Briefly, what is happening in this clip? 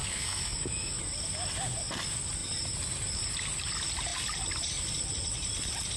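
Steady high-pitched insect chirring, typical of crickets, over faint outdoor noise.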